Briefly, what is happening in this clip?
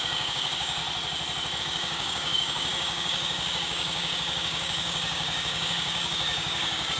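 Sawmill's vertical band saw running and cutting through a teak log: a steady high whine over a raspy sawing noise, with the drive motor's drone underneath.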